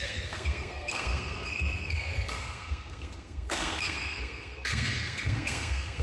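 Badminton rally: sharp racket strikes on the shuttlecock, about five of them with the loudest two near the middle, amid shoes squeaking on the court floor and footfalls.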